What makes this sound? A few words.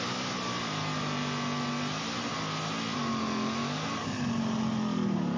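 drag car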